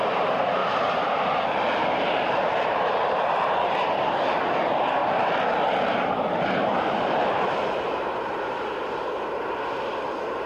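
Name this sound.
jet aircraft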